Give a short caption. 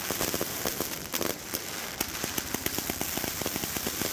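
Funke Fireball 200 firework cake firing: a dense, unbroken run of rapid shots and crackling stars that starts abruptly.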